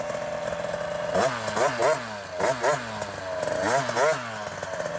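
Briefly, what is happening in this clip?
A 2018 KTM 50SX two-stroke mini dirt bike is ridden closer, its engine note rising and falling with the throttle and getting louder as it approaches. Several quick throttle blips follow as it pulls up.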